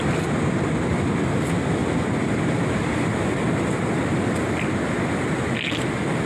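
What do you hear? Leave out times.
Sea surf washing steadily on the shore, with a few short sharp clicks on top.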